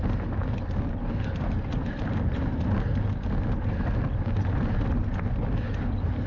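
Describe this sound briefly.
Mountain bike ridden fast over rough ground: wind rushing over the microphone, with steady tyre noise and the rapid clicking and rattling of the bike.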